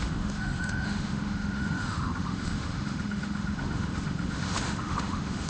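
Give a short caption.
A small engine running steadily at idle, with a few sharp clicks from pliers working a hook out of a fish's mouth and a couple of brief bird chirps.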